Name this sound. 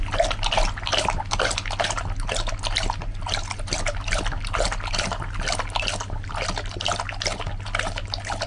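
dog drinking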